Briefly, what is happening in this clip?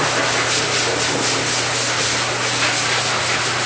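Hose-type dog grooming blower dryer running steadily, blowing air through its nozzle into a dog's coat: a loud, even rush of air over a steady motor hum.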